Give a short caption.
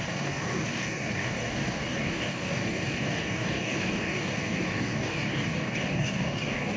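Snack-food extrusion line machinery running with a steady mechanical whir and hum.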